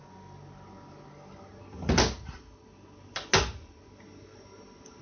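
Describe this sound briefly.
The hinged door of a wall-mounted electrical enclosure holding relay contactors is shut and fastened, giving three sharp knocks.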